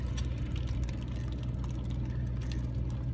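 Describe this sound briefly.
Light metallic clinks and clicks of fishing tackle being handled while a small fish is unhooked.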